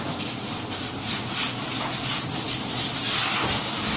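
Steady wet hiss and rustle of a standard poodle being bathed in a grooming tub, hands working through its soaked, lathered coat.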